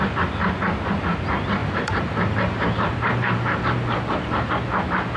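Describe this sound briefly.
Steam train hauling a rake of coaches away, making a steady, rapid rhythmic beat over a low rumble.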